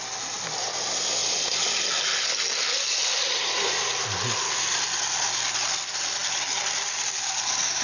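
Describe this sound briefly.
The small electric motor and gears of a Power Trains toy bullet train whir steadily as it runs around plastic track.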